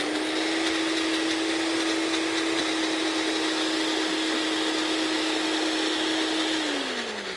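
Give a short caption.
Glass-jar countertop blender puréeing a thick mayonnaise-and-olive sauce: after a few light clicks as the lid goes on.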